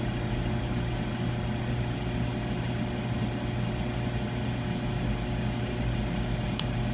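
Steady background hum and hiss of room noise, with a single sharp click near the end.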